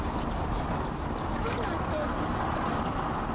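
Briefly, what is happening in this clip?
Steady trickle of water running out through the cast-iron clawfoot tub's overflow, with faint voices under it.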